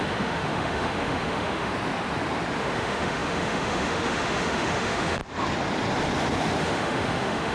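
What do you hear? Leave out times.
Surf breaking and washing up a sandy beach, with wind on the microphone.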